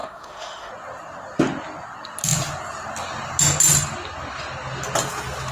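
Stainless-steel kitchen utensils clinking a few times, the loudest about three and a half seconds in, as steel tongs and a spoon knock against the steel spice box, over the faint steady hiss of a gas stove burner heating ghee in a small pan.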